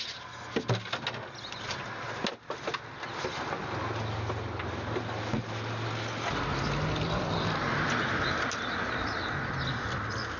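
A few sharp clicks and knocks of hand tools and wiring being worked, then a motor vehicle engine running steadily, growing a little louder and fuller about six and a half seconds in.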